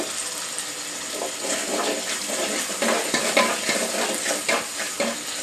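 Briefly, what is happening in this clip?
Onion and tomato masala sizzling as it fries in oil in a metal pot, with a slotted spoon stirring and scraping the pot in many short strokes.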